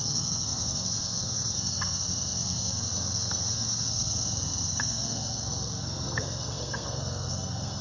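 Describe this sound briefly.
A steady, high-pitched chorus of crickets and other evening insects, with about eight short, single clucks from turkeys roosting in the trees scattered through it, and a low steady rumble underneath.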